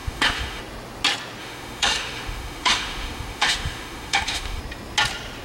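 A shovel, held in an elephant's trunk, striking the dirt seven times at a steady pace of about one strike every 0.8 seconds. Each strike is a sharp chunk with a brief metallic ring.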